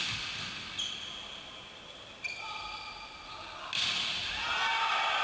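Volleyball struck hard to open a rally, a sharp smack. It is followed by more ball contacts about a second and a half apart, and then players' voices grow louder near the end.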